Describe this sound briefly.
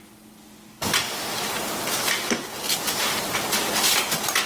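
Low room hum.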